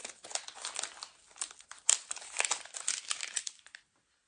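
Clear plastic packaging of a wax melt crinkling and crackling as it is handled, in many quick irregular crackles that stop about four seconds in.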